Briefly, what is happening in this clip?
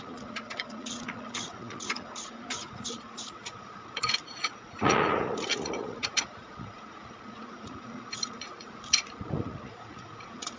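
Hand ratchet wrench clicking in irregular runs as a bolt is turned, over a steady background hum.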